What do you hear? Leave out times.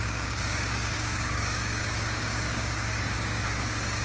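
Komatsu PC350 hydraulic excavator's diesel engine running steadily under working load while it loads rock into a dump truck, with a few short knocks of rock.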